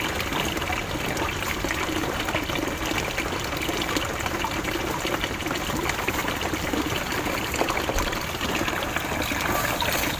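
Running water from a small hillside stream, a steady rush and trickle.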